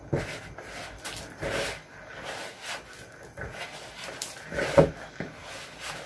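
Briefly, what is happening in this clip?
Hands kneading a crumbly milk-powder and condensed-milk paste in a plastic bowl: faint, irregular squishing and rubbing.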